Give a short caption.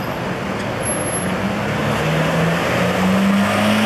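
Street traffic at a tram junction: a W class tram rolls across the intersection while vans and cars pass, with several engine notes rising in pitch as vehicles pull away.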